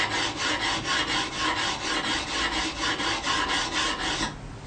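Coarse side of a wet DMT diamond sharpening plate scraping back and forth along the steel bevel of a hewing hatchet, in quick even rasping strokes. The strokes stop about four and a half seconds in.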